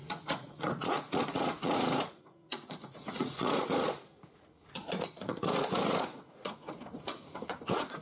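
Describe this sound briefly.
Metal clinks and scrapes as a steel pinch weld clamp is handled and fitted.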